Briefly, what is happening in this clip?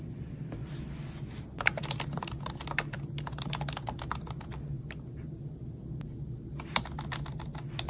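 Typing on a computer keyboard.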